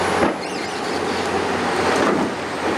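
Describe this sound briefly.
Caterpillar 336E hydraulic excavator running steadily while its demolition attachment crunches and tears concrete.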